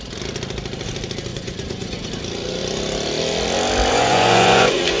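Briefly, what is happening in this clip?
Small vintage motorcycle engine running as the bike is ridden across grass. It grows louder and higher as the bike comes closer.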